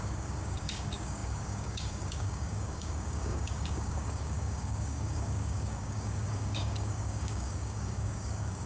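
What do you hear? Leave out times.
Steady high-pitched insect chorus.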